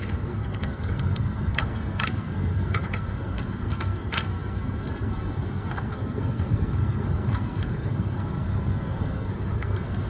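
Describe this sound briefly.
Irregular metallic clicks and clinks, scattered one or a few at a time, of hand tools working on and handling metal screws and fasteners, over a steady low hum.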